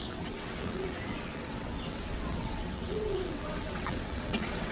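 Steady high-pitched drone of crickets, with a bird's short chirp at the start and two light clicks of a metal spatula against the aluminium pan near the end.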